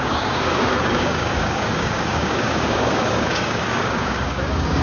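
Steady road traffic noise from a highway, with a vehicle's engine growing louder near the end as it approaches.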